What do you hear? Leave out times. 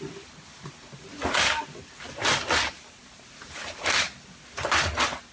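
Karate uniform snapping sharply with the strikes and blocks of a Goju-ryu kata.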